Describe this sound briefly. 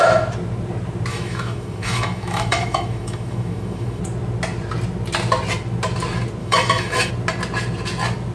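A utensil scraping and clinking against a metal can and the crock pot as strawberry pie filling is spooned out into the pot.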